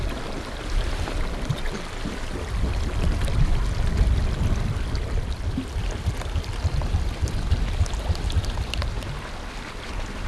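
Liquid poured in a thin stream from a clay jug into a wooden bowl, with a steady low rumble underneath.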